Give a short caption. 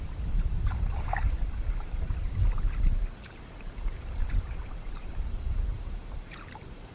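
Ocean surf.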